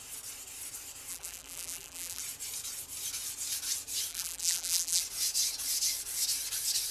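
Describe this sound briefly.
Stainless sashimi knife's edge stroked rapidly back and forth on a Ha no Kuromaku 1000-grit whetstone.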